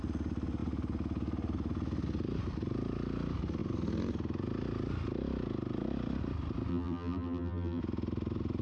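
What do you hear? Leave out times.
Honda dirt bike's engine running under the rider, heard up close.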